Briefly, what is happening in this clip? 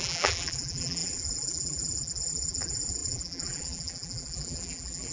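Insects chirring steadily.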